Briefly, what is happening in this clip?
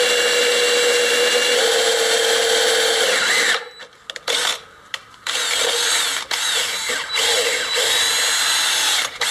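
DeWalt cordless drill boring a hole into a metal block.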